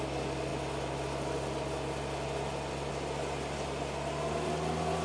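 Tow truck engine running steadily at a low, even idle, with a higher tone joining about four seconds in.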